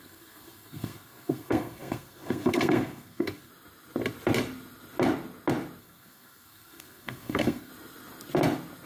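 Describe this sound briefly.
Hands working butter into flour in a large bowl.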